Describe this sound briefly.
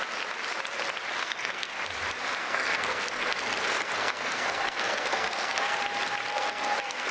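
Audience applauding steadily in a large hall, a dense crackle of many hands clapping.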